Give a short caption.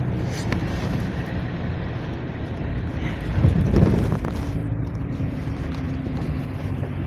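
Cabin noise inside a GAZelle Next minibus on the move: a steady engine drone over road noise.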